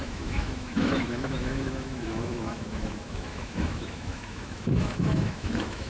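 Horse trotting on a soft sand arena: muffled hoof thuds, loudest about five seconds in as the horse comes close.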